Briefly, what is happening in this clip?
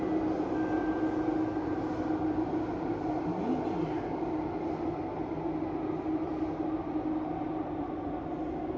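Metro train of Singapore's Thomson-East Coast Line running, heard from inside the carriage: a steady rumble and hum of wheels on rail and traction motors.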